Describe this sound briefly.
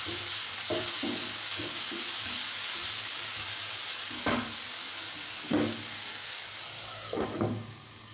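Onion-tomato masala sizzling steadily in a hot nonstick pan just after a splash of water has gone in. A spatula stirs and scrapes through it, with a few sharper knocks against the pan.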